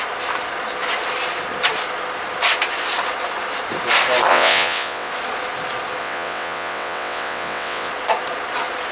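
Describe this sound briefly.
Rubbing and scraping of a truck's spare wheel being worked by hand into the semi-trailer's underslung spare-wheel carrier.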